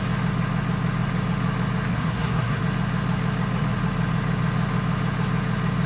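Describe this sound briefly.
Blue Bird school bus engine idling steadily.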